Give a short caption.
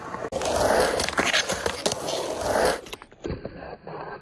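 Skateboard wheels rolling and carving across a concrete bowl, with the trucks scraping along the coping.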